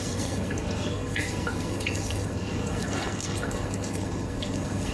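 Whey dripping from a squeezed cotton cloth of chhena into a steel mesh strainer set over a pot: a few faint separate drips, one a little louder about one and a half seconds in, over a low steady hum.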